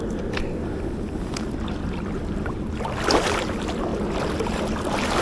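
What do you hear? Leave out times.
Someone wading quickly through a river, the water swishing and splashing against the legs in uneven surges with each stride. A steady low hum runs underneath.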